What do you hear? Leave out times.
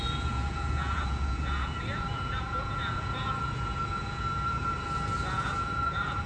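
Railway level-crossing warning alarm sounding steadily, with the engines of motorbikes passing close by.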